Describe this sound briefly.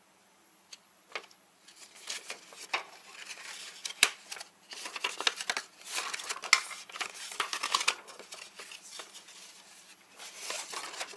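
Paper instruction leaflets being unfolded and handled, crisp rustling and crinkling in spells.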